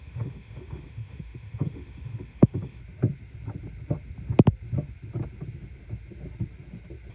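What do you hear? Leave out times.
Hand and arm rubbing and knocking against carpet and plastic trim inside a car's cargo-area access hatch while a tail light's retaining nut is tightened by hand: irregular scuffing with several sharp clicks.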